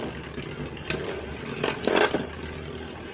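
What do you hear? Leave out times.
Two metal-wheeled Beyblade spinning tops, Lightning L-Drago 100HF and Burn Phoenix 135MS, whirring and scraping around a Beyblade stadium, clashing again and again with sharp clicks and grinding bursts.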